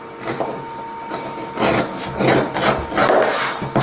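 Edge beveler shaving the edge of thick vegetable-tanned leather, a handful of short scraping strokes as each sliver is cut away.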